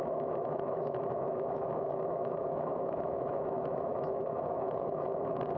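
Steady, muffled rushing of wind and road noise on a moving bicycle, picked up by a camera mounted on the handlebars, with a faint steady hum running through it.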